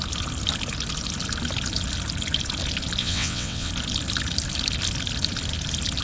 Water: Falls of the Ohio - Falls of the Ohio, Kentucky State Park
Small rock overhang pt.2